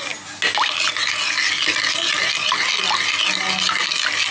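A utensil stirring and clinking in a kitchen container: many quick small clicks over a scraping hiss, picking up about half a second in.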